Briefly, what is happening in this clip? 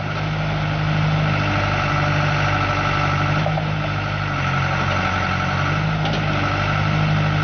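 John Deere 300D backhoe loader's diesel engine idling.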